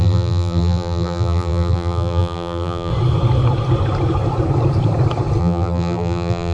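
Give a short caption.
Muffled underwater sound beside a submerged snorkeler: a steady low rumble.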